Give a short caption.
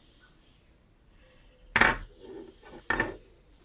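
Steel hand tool clinking and scraping against the rusty sheet-steel shell of a 1940s Zephyr hair drier as it is pried apart: a few sharp metallic clinks scattered through.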